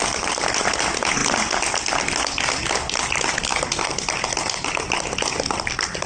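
Applause from a small group: many hands clapping together, gradually thinning out and dying away near the end.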